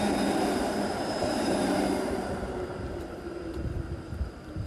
Sound effects > Vehicles
tram sunny 03
motor, sunny, tram